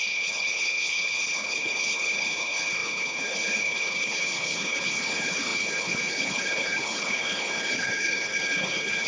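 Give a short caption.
Dassault Rafale's twin Snecma M88 turbofans running at low taxi power: a loud, steady high-pitched whine.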